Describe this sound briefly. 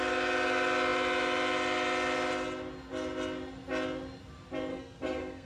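CSX freight locomotive's multi-chime air horn.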